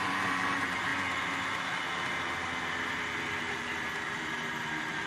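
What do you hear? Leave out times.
Engine of a small green open-cab vehicle running steadily while being driven along a road, heard from inside the cab, its pitch shifting a little.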